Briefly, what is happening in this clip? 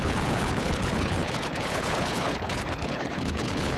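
Strong sandstorm wind blowing across the microphone: a loud, steady rushing noise with no let-up.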